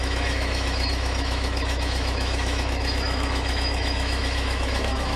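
Farmall 450 diesel tractor's four-cylinder engine running steadily, close up, warm after a long run.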